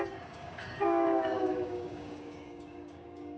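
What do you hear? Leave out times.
TriMet WES diesel commuter railcar sounding its multi-tone horn: a short blast.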